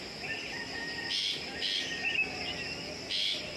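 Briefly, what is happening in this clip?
Long-tailed shrike (pentet) calling.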